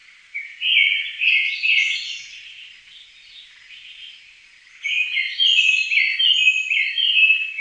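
A songbird singing two quick phrases of many short, high chirping notes: one about half a second in, lasting around two seconds, and a longer one from about halfway through, lasting some three seconds.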